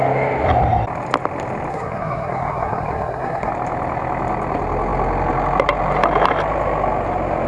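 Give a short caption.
Off-road 4x4 engines running under load on a rough forest track.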